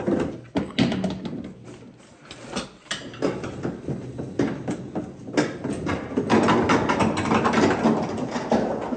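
Door and handling noise: a door being opened and shut and a box of things being carried, heard as a string of clicks and knocks with a denser rattle about two-thirds of the way through.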